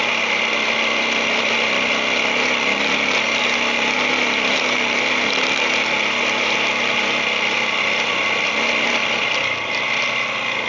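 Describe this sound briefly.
KTM 690 Enduro R single-cylinder dual-sport motorcycle running steadily under way on a rocky dirt trail.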